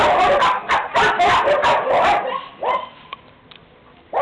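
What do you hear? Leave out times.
Several dogs barking and yipping in kennel pens.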